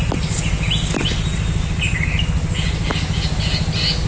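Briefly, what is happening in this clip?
Outdoor ambience over a steady low rumble.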